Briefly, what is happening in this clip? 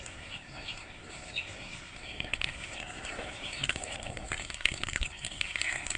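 Chickens clucking, over a dense run of quick, falling high chirps that carries on throughout.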